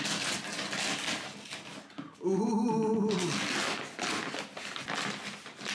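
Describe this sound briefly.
Brown paper wrapping torn off a cardboard box by hand: several rips and crinkles, with pauses between them.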